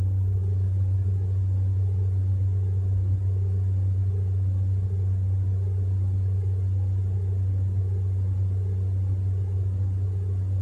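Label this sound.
drone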